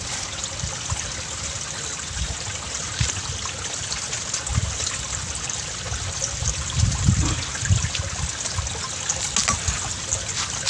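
Water trickling and dripping off a fishing net as it is hauled up out of the water by hand, with a few low bumps and a sharp click about nine and a half seconds in.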